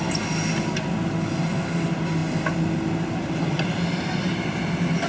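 JCB 3DX backhoe loader's diesel engine running steadily under load as the backhoe digs a trench, with a few faint sharp clicks from the machine spread through it.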